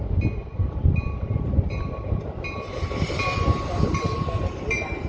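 Metra commuter train of stainless-steel bilevel cars arriving, cab car first, with a steady low rumble. A bell dings about every three-quarters of a second, and a thin high squeal sounds through the middle.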